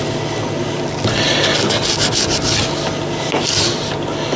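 Small Wenger pocket knife slicing part-frozen raw chicken breast on a plastic cutting board: faint, scattered scrapes and taps of the blade, with a sharp tap about three and a half seconds in and a louder short scrape just before the end.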